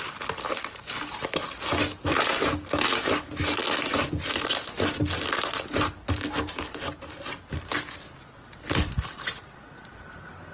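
Thick slime being squeezed, stretched and pressed by hand, giving dense runs of sticky crackling clicks and pops, loudest in the middle. It thins out and goes faint near the end.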